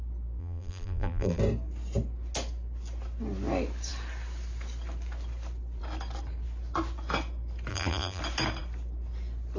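A spatula and kitchen containers, a stainless pot and a pouring pitcher, clinking and knocking as lotion is scooped and poured. There is a cluster of sharp knocks a little over a second in and another between about seven and nine seconds.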